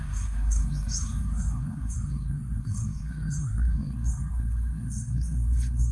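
Outdoor insect and bird ambience: a steady high-pitched insect drone with a bird chirping in short falling notes about twice a second, over a low rumble.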